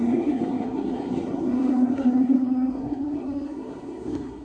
Sound effects > Vehicles
final bus 17
hervanta, finland